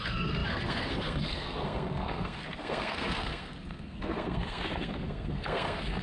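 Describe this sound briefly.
Wind buffeting the microphone on a fishing kayak, a steady low rumble with a rushing hiss over it, and water sounds around the hull.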